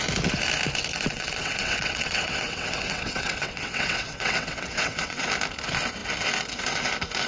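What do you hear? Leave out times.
Electric arc welding steel, the arc crackling steadily as a bead is laid.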